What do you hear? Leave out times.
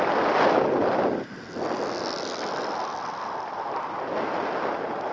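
Skis sliding over groomed snow on a downhill run, with wind rushing over the microphone.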